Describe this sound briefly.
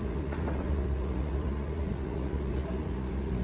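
Steady low background rumble, like distant traffic or a running motor.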